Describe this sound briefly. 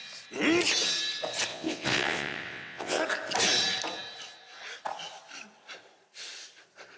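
Stage sword fight.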